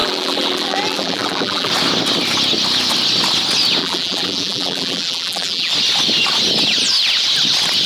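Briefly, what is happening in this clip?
Many birds chirping over a steady high chorus.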